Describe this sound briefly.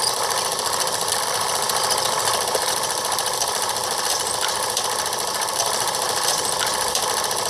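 Steady mechanical whirring with scattered clicks and crackles, the running noise of old film.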